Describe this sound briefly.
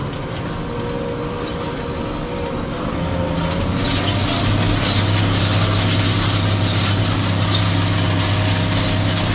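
Farm tractor engine running, heard from inside the cab with a gear whine and mechanical rattle.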